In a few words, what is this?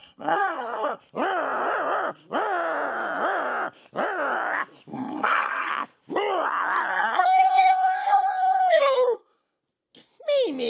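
dog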